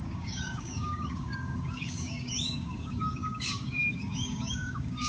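Birds chirping outdoors: many short chirps and brief whistled notes scattered throughout, over a low steady background hum.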